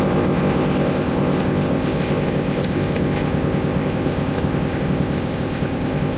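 A sailboat's inboard engine running steadily under way, a constant drone with an even hiss of wind and water over it.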